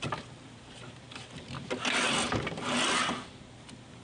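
Makita compound miter saw head being tilted over on its bevel pivot, with the blade not running: two short rasping scrapes of metal sliding on metal, about two and three seconds in.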